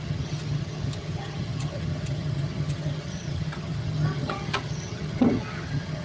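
A plastic wiring connector in a car's engine bay being handled and unplugged: a few light clicks, then one sharp snap about five seconds in, over a low steady hum.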